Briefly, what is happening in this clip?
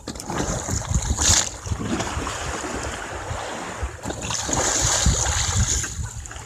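Water splashing as a sea kayak capsizes and rolls back upright.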